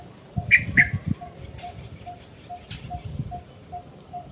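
Newborn baby macaque giving two short high squeaks in quick succession about a second in, over soft low rustles of movement. In the background a bird repeats a single note about twice a second.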